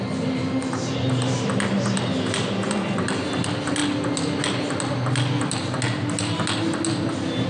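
Table tennis ball in a rally, clicking sharply off the rackets and the table about three times a second. The clicks start about a second in and stop a little before the end, over a steady low hum.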